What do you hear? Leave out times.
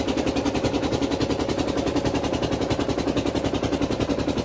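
Ferry boat's engine running steadily close by: a loud, rapid, even chugging.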